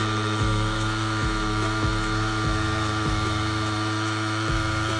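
Rhein EM145 wireless pen-style tattoo machine running steadily with an even electric hum from its motor, its needle lining into silicone practice skin.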